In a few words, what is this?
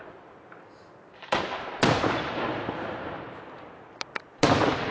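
fireworks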